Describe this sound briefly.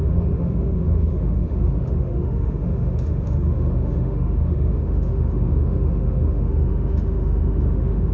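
Inside a Scania Citywide LFA articulated city bus under way: steady engine and road rumble.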